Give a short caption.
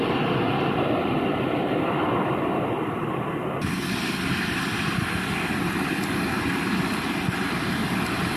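Jet engines of a Boeing 777-300 airliner on landing approach, gear down, passing low overhead.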